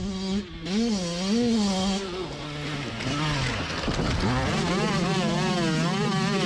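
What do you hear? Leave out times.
Two-stroke Yamaha YZ motocross bike engine revving hard under a rider, its pitch rising and falling over and over.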